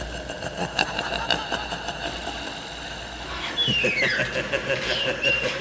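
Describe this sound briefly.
Steel blades of a clawed glove screeching as they scrape along metal walls.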